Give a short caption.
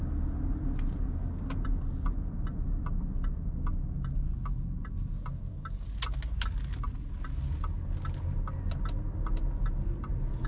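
Range Rover L322's 5.0-litre supercharged V8 cruising steadily at light throttle, heard from inside the cabin as a low rumble with road noise.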